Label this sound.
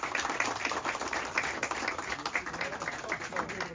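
applause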